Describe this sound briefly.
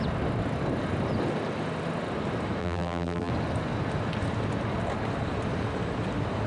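Steady city street traffic noise, with a transit bus pulling up and standing close by, its diesel engine running.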